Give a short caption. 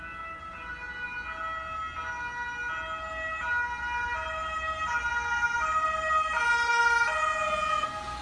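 Two-tone emergency vehicle sirens alternating between two pitches, growing steadily louder as they approach.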